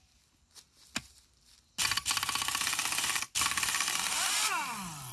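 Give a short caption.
Pneumatic wrench on an air hose loosening a check-valve plug on a pressure-washer pump head.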